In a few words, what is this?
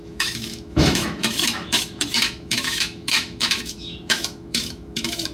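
spoon and colander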